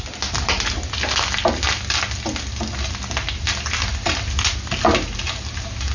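Grated coconut frying in ghee in a nonstick pan, sizzling and crackling while a wooden spatula stirs and scrapes it around in repeated strokes, over a low steady hum. The coconut is being toasted toward golden brown.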